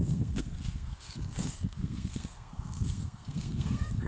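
Footsteps across a dry grass field with irregular low thuds and rumble from the phone microphone being carried and handled, strongest right at the start.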